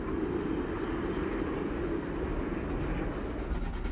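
LNER A3 Pacific steam locomotive No. 4472 running at speed: a steady rush of engine and wheel noise.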